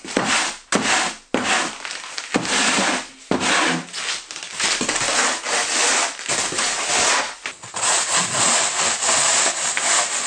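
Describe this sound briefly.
A shovel blade scraping across a plywood floor in repeated rough strokes with short pauses between them.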